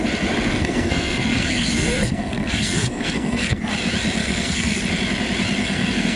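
RC drift car's brushless electric motor whining as it revs up and down several times, over a steady rush of tyre and drivetrain noise.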